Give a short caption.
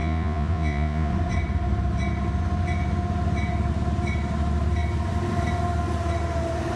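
Union Pacific double-stack intermodal freight train approaching and passing at speed.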